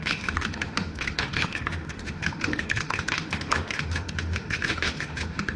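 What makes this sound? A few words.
fork whisking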